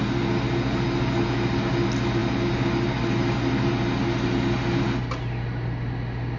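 HP LaserJet P2015dn laser printer's internal motor running steadily, then stopping with a click about five seconds in. A lower hum carries on after it.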